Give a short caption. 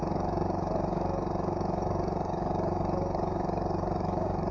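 Small boat outboard motor running steadily at cruising speed, pushing the boat across calm water.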